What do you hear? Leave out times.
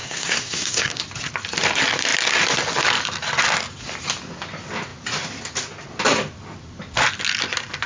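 Thin plastic bag and clear plastic blister trays crinkling and rustling in the hands as the bag is snipped open and the trays pulled out, in irregular bursts.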